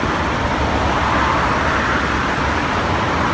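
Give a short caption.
Rain-swollen muddy river rushing steadily.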